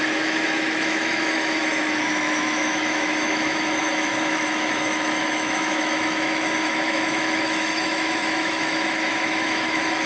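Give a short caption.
Instant Pot-brand countertop blender grinding black sesame seeds into powder.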